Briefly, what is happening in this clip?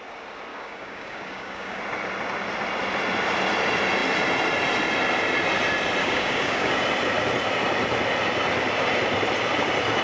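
A freight train hauled by double-headed EF64 electric locomotives passing at speed.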